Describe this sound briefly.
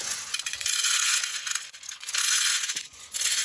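Dried chickpeas and white beans rattling and clicking against a metal tray as they are picked over by hand.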